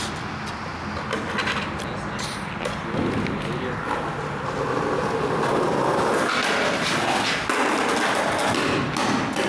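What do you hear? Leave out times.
Skateboard wheels rolling on rough concrete and asphalt, with several sharp clacks of the board striking the ground spread through.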